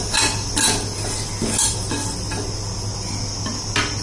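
Steel spatula stirring whole spices in hot oil in a non-stick kadai, tapping and scraping against the pan in a few sharp clicks over the first two seconds and once more near the end, over a steady thin high-pitched hiss.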